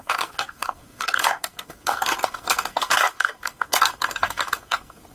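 Lipstick tubes and gloss bottles clicking and rattling against each other as a hand rummages through them in a makeup case, in irregular clusters of small clicks, with one sharper click about three seconds in.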